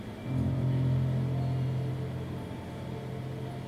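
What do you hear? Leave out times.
Cello and grand piano playing a quiet, slow passage of long, low held notes.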